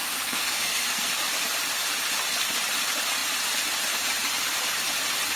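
Water from a mountain stream cascading over stone steps in a small waterfall: a steady rushing splash.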